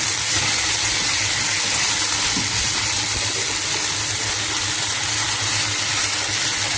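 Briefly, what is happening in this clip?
Diced onion, potato, carrot and green chillies sizzling steadily as they sauté in oil in a frying pan, turned now and then with a spatula. A steady low hum runs underneath.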